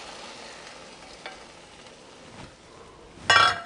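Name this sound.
frying pan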